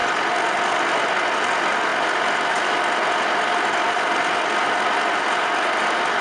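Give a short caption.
Metal lathe running steadily while turning a stepped steel shaft held between chuck and tailstock centre: a continuous machine hum and whine over the hiss of the cut.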